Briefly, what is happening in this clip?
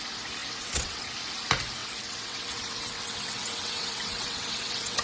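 Filo-pastry almond briouates frying in a pan of oil, a steady sizzle. A few sharp clicks come from the metal tongs and slotted spatula against the pan.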